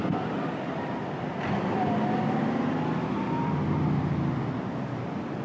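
FDNY Rescue 1 heavy rescue truck's diesel engine running as it pulls away at low speed. The engine note swells about two seconds in and eases off near the end.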